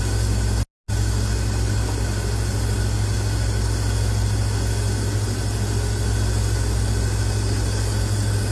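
Steady low hum with an even hiss over it, like a fan or appliance running or electrical hum, cutting out completely for a moment just over half a second in.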